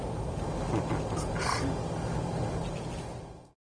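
Cabin noise of a 1996 Buick Roadmaster estate wagon on the move: a steady low road and engine hum with a couple of light ticks. It fades out about three seconds in and stops dead shortly before the end.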